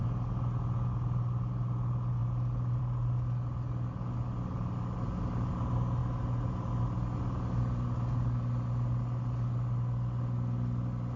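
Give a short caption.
Cessna 182's piston engine and propeller running steadily during the takeoff roll, heard from inside the cabin as a steady low drone.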